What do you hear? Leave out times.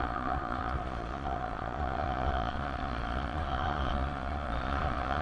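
Rushing airflow and wind buffeting on the camera's microphone in paraglider flight.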